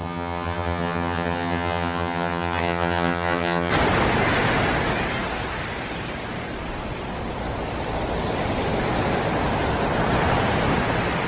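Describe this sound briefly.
Ocean surf on a beach: waves break and wash up the shore in a steady hiss.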